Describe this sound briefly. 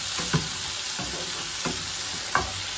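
Onion, tomato, bell pepper and ginger sizzling in a nonstick frying pan while a spatula stirs them.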